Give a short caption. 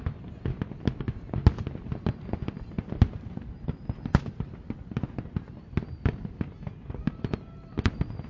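Aerial fireworks going off.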